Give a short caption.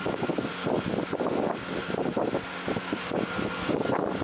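Large steel drum fitted with radial blades spinning in its frame.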